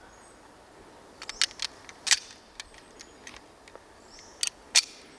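A few sharp, brief metallic clicks and taps from a stainless Walther PPK/S .380 pistol being handled, over a faint outdoor background.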